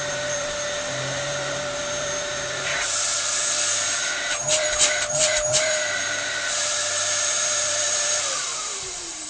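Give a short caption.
Dyson DC07 Animal upright vacuum cleaner running with a steady high whine.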